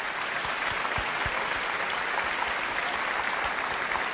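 Audience applauding, a steady sound of many hands clapping.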